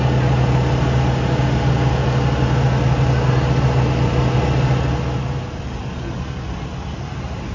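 An engine running steadily at a constant speed, a loud low hum that drops away about five and a half seconds in, leaving a quieter background rumble.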